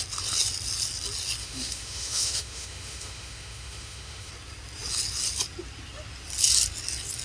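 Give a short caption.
Rustling and scraping of leafy plants as long-tailed macaques move and forage through them.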